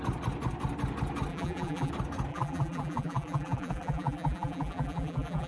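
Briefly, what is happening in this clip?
Lanz Bulldog tractor's single-cylinder two-stroke hot-bulb engine idling.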